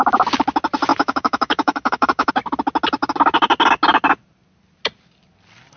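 White-breasted waterhen calling: a fast, even run of pulsed calls, about ten a second, that stops abruptly about four seconds in. A sharp click and a short thud follow near the end.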